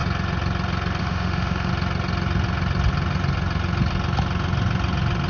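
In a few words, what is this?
tractor engine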